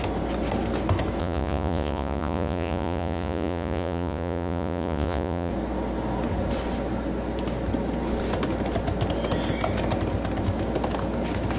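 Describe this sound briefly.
Fingers typing fast on a MacBook's laptop keyboard: a quick, irregular stream of soft key clicks over a steady low hum.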